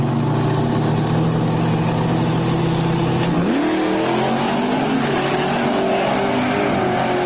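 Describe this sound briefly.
Drag-racing street car engines: loud steady revs on the starting line.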